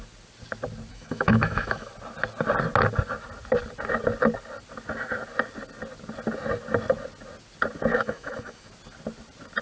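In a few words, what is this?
footsteps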